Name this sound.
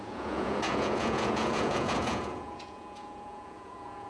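clatter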